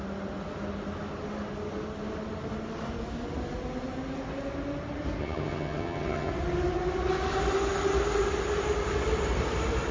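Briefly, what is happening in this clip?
Inside an 81-717/714 'Nomernoy' metro car pulling away from a station.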